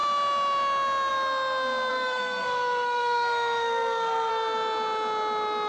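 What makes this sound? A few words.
siren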